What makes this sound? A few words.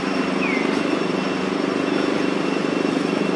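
engine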